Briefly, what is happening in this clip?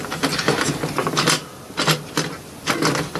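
Irregular clicks, ticks and light rattles from hands handling wires, alligator clips and the plastic and metal parts of a stripped-down inkjet printer mechanism.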